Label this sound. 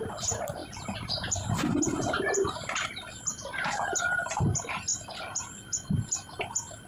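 birds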